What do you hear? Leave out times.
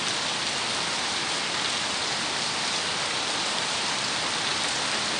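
Heavy downpour: a steady hiss of rain falling on leaves and wet paving.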